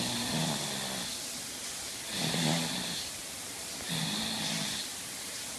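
A sleeping baby snoring softly: three short, low-pitched snores about two seconds apart.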